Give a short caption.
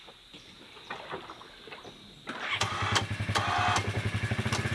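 Scattered clicks and knocks.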